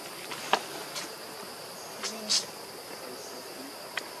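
Steady high-pitched drone of insects, cricket- or cicada-like, with a few short clicks and rustles, the sharpest about a second in and just past halfway.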